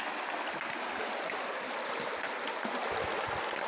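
Shallow stream rushing over rocks, a steady flowing-water wash, with a scattering of brief sharp clicks and small splashes.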